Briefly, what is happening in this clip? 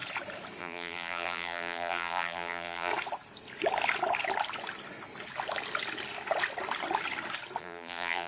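Water trickling and lapping around a small boat on a slow creek, with irregular little splashes and drips.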